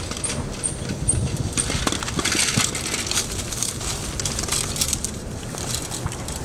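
Bicycle ridden over a dirt forest track: tyres crunching and rattling, with a regular high squeak about twice a second that stops about a second in.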